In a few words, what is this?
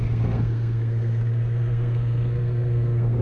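outboard motor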